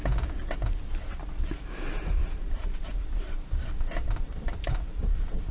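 Wet wipe with alcohol rubbed over a small block of polymer clay, cleaning black alcohol ink off its outside: soft scuffing with small taps and clicks, a little louder about two-thirds of the way through.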